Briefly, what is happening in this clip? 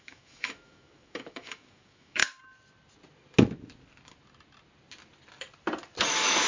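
Hard plastic vacuum-cleaner attachments being handled and fitted together: a scattered series of sharp clicks and knocks, one duller thump, and a couple of stretches of plastic packaging rustling.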